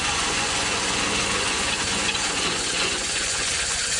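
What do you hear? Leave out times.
A 1957 Chevrolet truck's inline-six engine is cranked on the starter.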